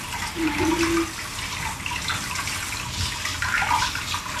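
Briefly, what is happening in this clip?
Water spraying from a handheld shower head onto a wet chihuahua and splashing into a plastic basin, a steady hiss.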